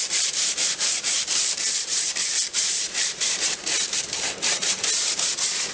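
Sandpaper on a hand sanding block rubbed quickly back and forth over cured epoxy on the wooden hull, about three or four strokes a second, scuffing the glossy epoxy dull so primer will stick.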